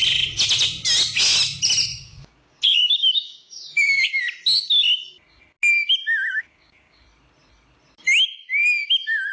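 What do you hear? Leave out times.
Orange-headed thrush (anis merah) singing loud, varied whistled phrases with short pauses between them.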